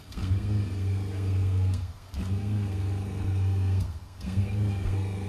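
A small electric motor hums low and steady, dropping out briefly about every two seconds, as a 12-volt propane tankless water heater is started with the hot water flowing.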